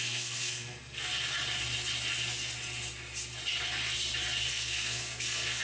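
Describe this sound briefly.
A gouge cutting into a large poplar blank spinning on a big wood lathe, more than three feet across. It tears off thick ribbons of shavings with a steady, loud hiss, over a steady low hum from the lathe.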